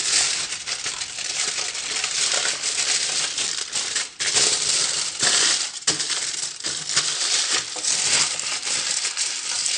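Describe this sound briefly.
Aluminium foil crinkling and crackling as it is folded and pressed around by hand, with a few short breaks.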